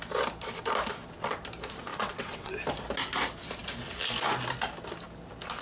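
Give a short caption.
Scissors slitting the packing tape on a cardboard record mailer, with irregular crinkles, clicks and scrapes of tape and cardboard.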